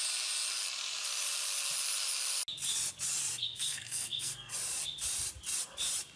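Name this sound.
spray paint can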